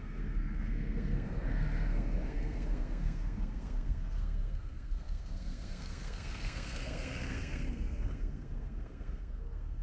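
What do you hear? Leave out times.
Street traffic: a steady low rumble of vehicles.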